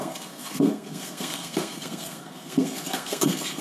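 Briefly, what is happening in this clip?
Styrofoam packing insert being handled and pulled from a cardboard box, rubbing and squeaking, with about seven sharp knocks and creaks spread through.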